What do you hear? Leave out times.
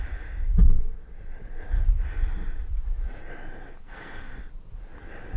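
A man breathing hard and fast, in quick rhythmic heavy breaths, out of breath after stalking through deep snow.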